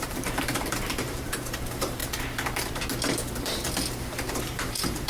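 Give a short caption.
Typing on a laptop keyboard: quick, irregular key clicks going on throughout, over a steady low hum.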